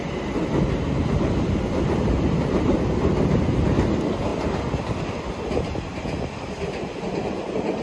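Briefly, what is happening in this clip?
A non-stopping train running through the station platform.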